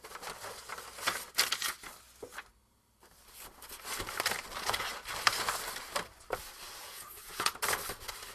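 Large paper plan sheets rustling and crinkling as they are unfolded and shuffled by hand: a run of short, irregular rustles, with a brief lull about two and a half seconds in.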